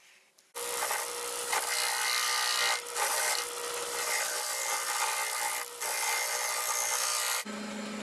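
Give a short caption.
A turning tool cutting a freshly dug, wet sassafras root spinning on a wood lathe: a loud, rough scraping that comes and goes as the tool bites into the uneven root.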